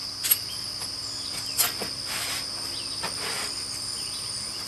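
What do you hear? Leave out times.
A few light clinks and knocks of steel strips and locking pliers being handled on a steel welding table, over a steady faint high-pitched whine and a low hum.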